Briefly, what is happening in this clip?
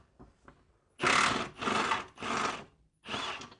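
Milwaukee M18 cordless impact wrench hammering in short bursts as it loosens 18 mm subframe bolts.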